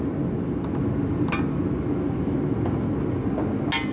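A wrench clicking and clinking against a threaded steel oil-line T fitting as it is tightened into the engine's oil pressure sensor port. There are a few sharp metallic clicks, the loudest about one and a half seconds in and near the end, the last ringing briefly, over a steady low hum.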